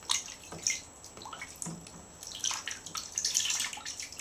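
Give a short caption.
Ducklings paddling and splashing in shallow bathtub water: a run of short, irregular splashes and drips.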